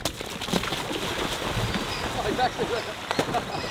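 Bare feet splashing through shallow floodwater at a run, then a skimboard skimming across the surface with a continuous wash of spray.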